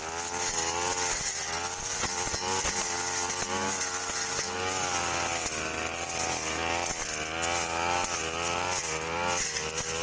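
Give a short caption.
Backpack two-stroke brush cutter running while cutting grass and ferns, its engine pitch rising and falling again and again as it is throttled up and eased off. A steadier engine hum runs underneath.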